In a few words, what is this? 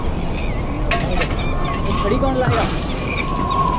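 birds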